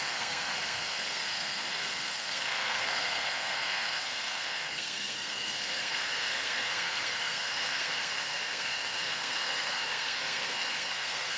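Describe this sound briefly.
Steam locomotive standing at a platform, letting off steam in a loud, steady hiss.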